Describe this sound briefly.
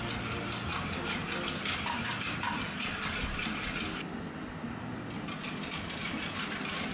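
Eggs being beaten by hand in a small ceramic bowl, the utensil clicking rapidly against its sides.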